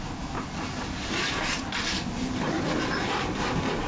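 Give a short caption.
Paper rustling as a bundle of old letters and envelopes is shuffled through by hand.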